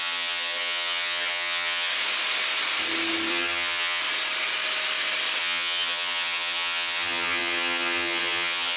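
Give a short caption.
Scattered knocks and clatter of metal being handled.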